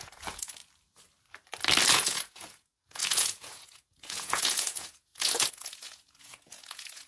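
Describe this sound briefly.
A flow-type slime made with Elmer's glue being squished, stretched and poked by hand. It makes sticky clicking and crackling noises in irregular bursts.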